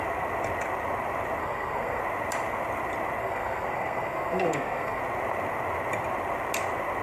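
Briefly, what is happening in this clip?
Eating sounds: scattered light clicks and smacks as food is picked from a glass dish and chewed, over a steady background hum.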